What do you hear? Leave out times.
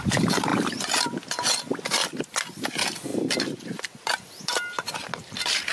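Hands and a metal trowel digging in wet mud and puddle water: many short scrapes, squelches and sloshes.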